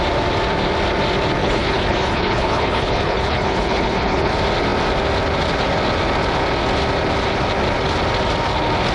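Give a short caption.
Yamaha Ténéré 700's parallel-twin engine running steadily at highway cruising speed, under heavy wind rush on the bike-mounted camera's microphone.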